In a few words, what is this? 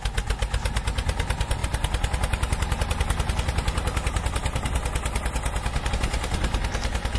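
tractor engine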